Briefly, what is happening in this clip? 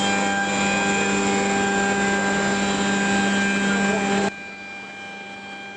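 Weinig Powermat 400 moulder running with its dust collection: a loud, steady machine hum with a strong low tone and several higher steady tones.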